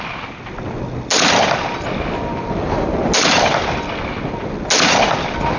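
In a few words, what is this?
rifle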